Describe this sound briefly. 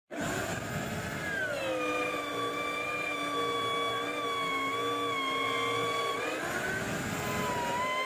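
A drill press bores holes in plywood with a Forstner bit, its motor tone dropping as the bit bites in and rising again as it clears. After a stretch of short knocks and silences, a table saw runs steadily, ripping through a plywood strip.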